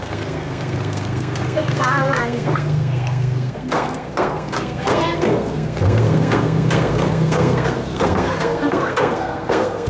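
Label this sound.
footsteps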